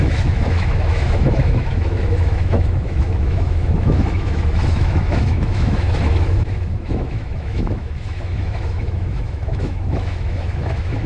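Strong wind buffeting the microphone aboard a small boat, a loud low rumble, with water splashing against the hull and a few short knocks. The wind eases a little about six and a half seconds in.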